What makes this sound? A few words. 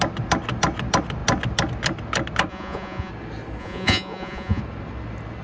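hammer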